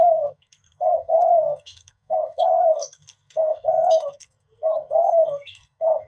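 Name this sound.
dove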